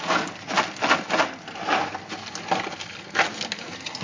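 Soya chunks packaging being handled and opened: irregular crinkling and crackling, with several sharp crackles.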